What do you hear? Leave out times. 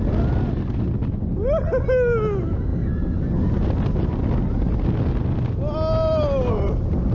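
Vekoma roller coaster train running at speed: wind rushing over the microphone and a steady rumble from the train on the track.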